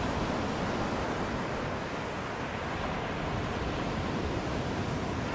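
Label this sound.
ocean waves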